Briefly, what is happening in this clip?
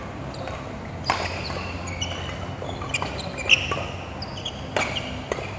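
A badminton rally.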